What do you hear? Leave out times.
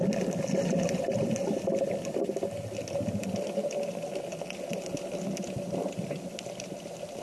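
Underwater ambience picked up by an action camera in its waterproof housing while a spearfisher swims.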